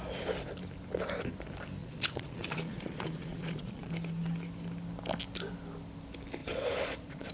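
Close-miked eating sounds: a woman chewing a mouthful of omelette, then biting into and chewing a piece of cooked broccoli, with scattered crunches and sharp mouth clicks.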